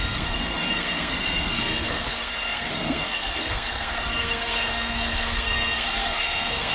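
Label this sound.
leaf blower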